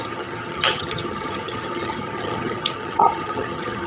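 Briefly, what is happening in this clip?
Hot water poured from a steel cup into chicken curry simmering in a kadhai, stirred with a wooden spoon, thinning the gravy. A few short knocks against the pan.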